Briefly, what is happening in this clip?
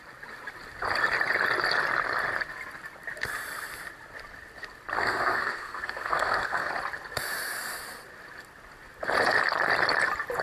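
A scuba diver breathing underwater through a regulator.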